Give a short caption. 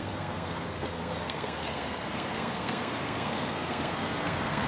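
Steady noise of distant road traffic.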